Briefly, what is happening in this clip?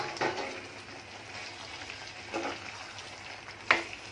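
Stuffed spiny gourds tipped from a steel plate into a wok of simmering gravy and stirred in with a spatula.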